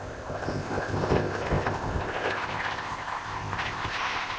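Wind rushing over the microphone over the steady rolling noise of an Ownboard Zeus Pro electric skateboard on soft 127 mm TPU wheels, riding fast.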